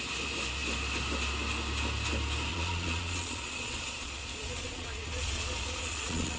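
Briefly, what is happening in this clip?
Sawmill bench circular saw running with a steady high whine, with long stretches of louder hiss as mahogany wood is fed through the blade. A few sharp knocks of wood are heard along the way.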